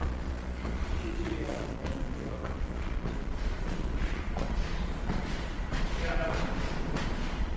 Südbrücke railway bridge, Köln Poll - stairway ambience, passers-by
Köln Südbrück railway bridge, stairway ambience, joggers, bikers and passers-by
(Sony PCM D50, DPA4060)
Cologne, Germany, 13 August 2013